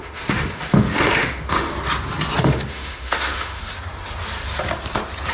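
Cardboard packaging being handled and opened: box flaps and a cardboard insert rustle and scrape, with a few sharp knocks as pieces are set down or bump together.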